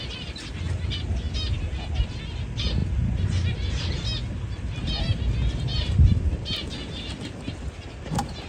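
Small aviary birds chirping over and over in short, high calls, over a low rustling and handling noise.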